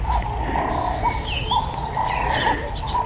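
Birds chirping faintly: a few short sweeping chirps, with a short note repeating about twice a second, over low background noise.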